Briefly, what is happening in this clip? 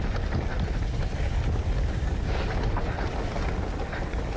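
Wind buffeting the action camera's microphone and mountain bike tyres rumbling over a dirt trail, with frequent knocks and rattles from the bike over bumps.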